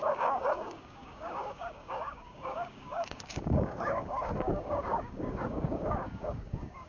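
A pack of sled dogs barking and yipping excitedly, many short high calls overlapping without a break. A few low thumps on the microphone come about three seconds in and near the end.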